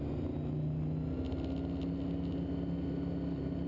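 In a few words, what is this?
gyroplane engine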